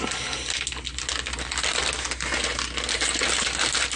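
Thin plastic parts bag crinkling and rustling as it is handled, with irregular small clicks and taps.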